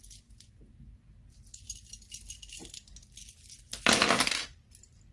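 Silver-tone metal charms and beads on stacked beaded bracelets clinking and jingling lightly as they are handled, with one louder jangle lasting about half a second a little past the middle.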